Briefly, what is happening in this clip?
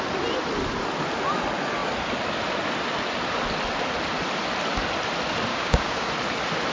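Mountain creek running over rocks and shoals in a steady, even rush.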